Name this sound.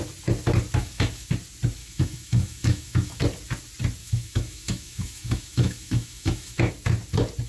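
dough patting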